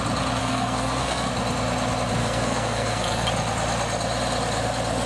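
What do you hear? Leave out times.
New Holland T8050 tractor's diesel engine running steadily under load while pulling a Köckerling Vector cultivator through the soil, over a constant rushing noise.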